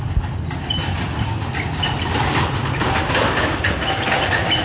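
Busy street-market background noise: a steady low rumble of engines and traffic with scattered clicks and clatter. It thickens about halfway through.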